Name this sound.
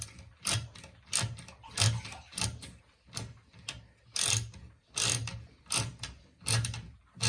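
ratchet wrench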